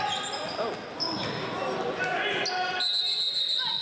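Basketball being played on a gym's hardwood floor: sneakers squeaking, the ball bouncing and voices of players and spectators echoing in the hall. About three seconds in, a referee's whistle sounds, a steady shrill tone held for about a second.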